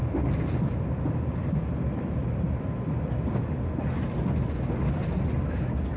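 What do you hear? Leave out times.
Electric limited express train running, heard from inside the car: a steady low rumble of the wheels and running gear on the rails, with a few faint clicks.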